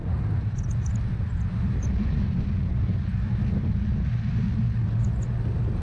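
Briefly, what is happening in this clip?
Steady wind rumble on the microphone of a camera held out from a tandem paraglider in flight: airflow rushing past the mic.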